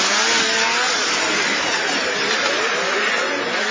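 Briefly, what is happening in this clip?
Several racing snowmobile engines revving, their pitch sweeping up and falling again over and over as the sleds accelerate and back off, over a constant hiss of noise.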